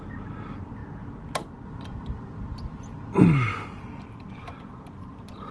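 Sharp metallic clicks, one about one and a half seconds in and another near the end, as the rear shock linkage arm is nudged into line with the shock's lower mount. A short falling grunt about halfway through is the loudest sound.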